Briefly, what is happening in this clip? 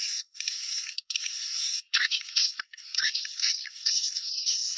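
Swiftlet call sound for luring edible-nest swiftlets to a swiftlet house.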